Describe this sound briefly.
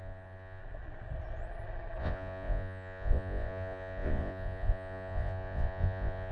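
Common dolphins whistling underwater: many thin, high calls gliding up and down in pitch, with a few sharp clicks.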